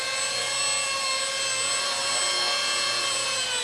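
Micro electric RC Bell 222 helicopter, its electric motor and rotor giving a steady whine while hovering. Near the end the pitch falls as it settles onto the landing pad and throttles down.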